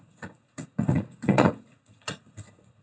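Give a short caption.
Heavy rusty wheel hub parts being handled and fitted back together on a metal bench vice: a run of irregular metal clunks, knocks and scrapes.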